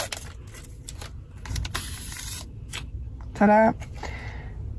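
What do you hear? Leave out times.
Sealed wrapper of a nasal test swab being torn open and peeled back to pull the swab out: light crinkling and clicks.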